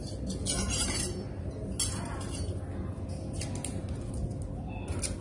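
A large brass flower vase picked up and handled, giving a few light metal clinks and knocks spread through the moment.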